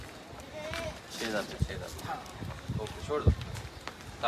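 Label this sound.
goat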